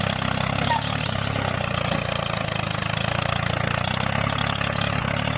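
Tractor engine running steadily at a constant, evenly pulsing beat.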